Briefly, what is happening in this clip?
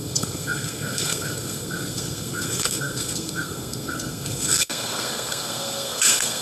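Squirrel barking.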